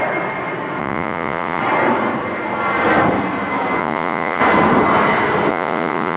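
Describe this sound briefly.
Twin-engine jet airliner climbing out overhead after takeoff.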